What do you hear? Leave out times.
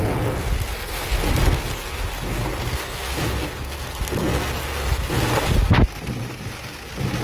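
Heavy rain and hail drumming on a car's roof and windscreen as it drives, heard from inside the cabin.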